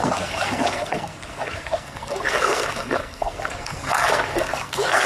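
Shallow river water lapping and splashing around a windsurf board as someone stands in it and climbs aboard, with small irregular knocks. The splashing grows louder in the last second or so.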